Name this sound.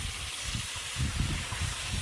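frying spices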